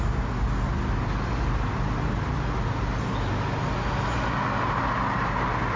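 Steady low rumble with an even hiss of background noise, the hiss swelling slightly near the end.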